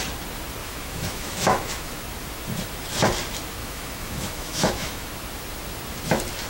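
Chef's knife slicing chicken breast into strips, its edge knocking on the plastic cutting board five times, about every second and a half, over near silence.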